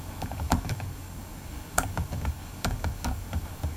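Typing on a computer keyboard: sparse, irregular key clicks, one sharper than the rest about two seconds in.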